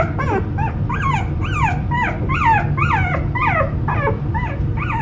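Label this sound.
puppy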